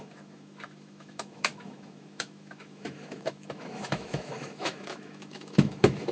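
Scattered light plastic clicks and knocks from handling an eMachines D620 laptop with its battery just refitted: the battery latch and case being worked, with a cluster of duller knocks about six seconds in as the machine is moved. A faint steady hum runs underneath.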